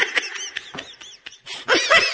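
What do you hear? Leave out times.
Laughter.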